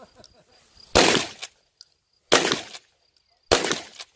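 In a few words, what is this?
shotgun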